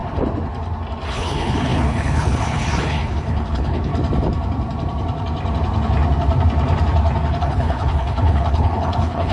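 Mirage volcano eruption show: a steady deep rumble, with a broad rush of gas flame flaring near the end as a fireball erupts from the volcano top.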